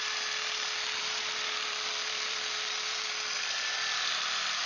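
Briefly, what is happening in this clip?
Corded electric drill running continuously with an improvised cutting attachment in its chuck, slicing grass: a steady motor whine over the hiss of the cutter whipping through the grass.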